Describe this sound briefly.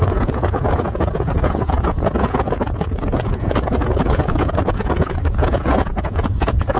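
Yamaha 50 hp outboard motor pushing a small fibreglass boat at speed, running steadily, mixed with wind buffeting the microphone and water rushing past the hull.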